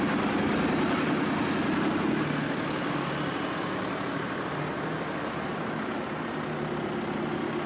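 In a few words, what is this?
tractor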